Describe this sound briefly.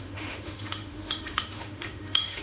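Mouth-close eating: wooden chopsticks clicking against a ceramic rice bowl and plate, with chewing of crisp stir-fried bamboo shoots and pork. A steady low hum runs underneath.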